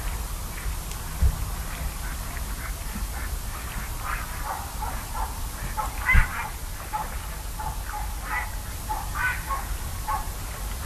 lancken-granitz: neuensiener see - the city, the country & me: evening ambience
sheep, wild geese, ducks, barking dogs and other busy animals
the city, the country & me: march 5, 2013
5 March, 19:06